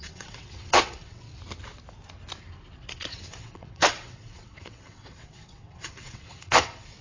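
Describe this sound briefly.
Cut paper shipping labels being sorted by hand on a desk.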